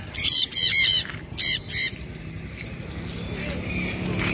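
Conures in flight screeching: harsh, loud calls in short bursts, about three in the first two seconds and another near the end. A low steady hum grows louder behind them in the second half.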